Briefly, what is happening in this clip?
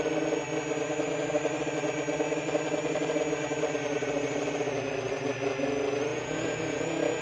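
QAV-R 2 XL 10-inch FPV quadcopter's brushless motors and propellers whirring steadily in flight.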